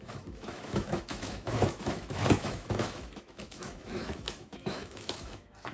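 A dagger blade sawing and slicing through packing tape and cardboard along a box's seam, in a run of irregular scraping, ripping strokes.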